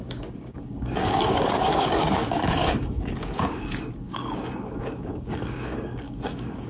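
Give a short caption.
A person chewing food close to the microphone.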